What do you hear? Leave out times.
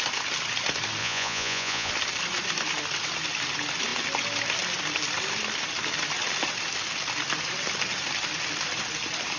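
Small waterfall splashing down a rock face.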